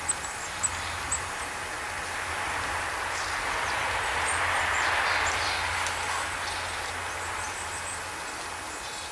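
Distant traffic noise that swells to a peak about five seconds in and then fades, over a steady low rumble, with a few faint high chirps of small birds.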